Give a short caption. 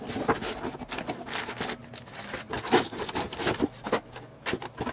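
Motherboard's cardboard box being opened and handled: scattered rustles, scrapes and light knocks of cardboard and packaging.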